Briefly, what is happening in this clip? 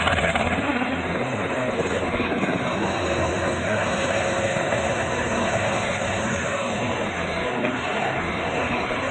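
Sikorsky S-92A helicopter running on the ground with its rotors turning: a loud, steady rush of its twin turboshaft engines and rotor blades.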